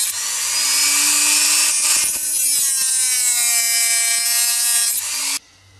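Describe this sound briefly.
Small handheld rotary tool with a thin cutting disc cutting a piece of plexiglass.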